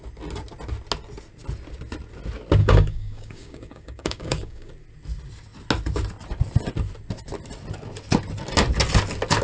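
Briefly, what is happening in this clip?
Action-figure packaging being opened by hand: cardboard boxes and clear plastic blister trays sliding, crinkling and clicking.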